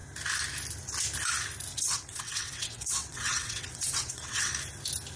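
Mustard seeds crackling and popping in hot oil in a steel kadai, irregular sharp pops throughout, as chana dal is spooned from a small steel bowl into the oil with light clinks of the steel spoon.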